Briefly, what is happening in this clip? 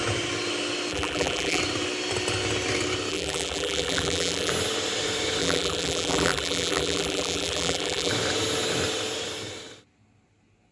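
Electric hand mixer running steadily at high speed, its twin beaters whipping eggs and sugar in a glass bowl.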